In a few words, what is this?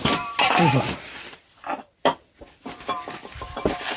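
aerosol spray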